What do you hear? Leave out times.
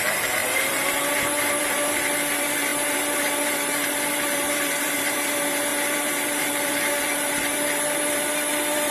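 Electric kitchen mixer grinder blending jamun fruit into a paste.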